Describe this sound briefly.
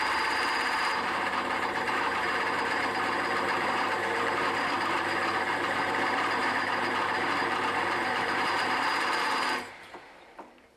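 Metal lathe handled and run.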